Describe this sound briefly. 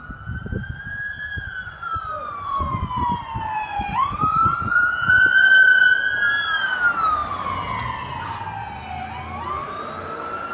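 Sirens of several police cars responding code 3 (emergency lights and sirens), overlapping.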